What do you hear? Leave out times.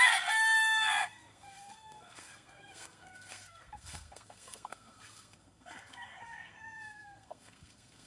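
Roosters crowing one after another.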